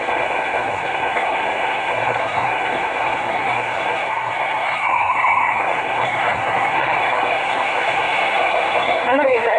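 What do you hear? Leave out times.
Revlon One-Step Hair Dryer and Volumizer, a round-brush hot-air styler, running steadily as it is drawn through damp hair: a constant rush of fan air with a steady motor whine.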